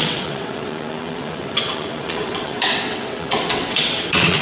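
Handling PEX tubing and its fittings: about five sharp clicks and knocks spread over a few seconds, the loudest near the end, over a steady faint hum.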